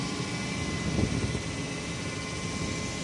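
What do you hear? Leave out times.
LP32 hydraulic wall saw running, its blade cutting a reinforced concrete roof beam: a steady mechanical drone with a constant high whine.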